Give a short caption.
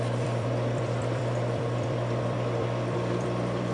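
Saltwater reef aquarium running: a steady low pump hum under continuous trickling and splashing of circulating water.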